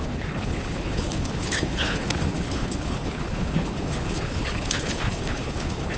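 Shiba inu dogs romping and play-fighting on pavement, with scuffling clicks and a brief high dog vocal sound about one and a half seconds in, over steady low background noise.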